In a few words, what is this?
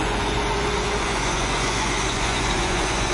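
bus engine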